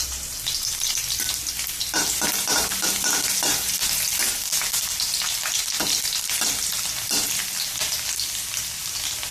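Chopped garlic sizzling in hot oil in a kadhai, with a metal spatula scraping and clicking against the pan as it is stirred; the strokes come thickest from about two seconds in until about eight seconds in.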